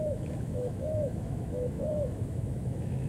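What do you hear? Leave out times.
Spotted dove cooing.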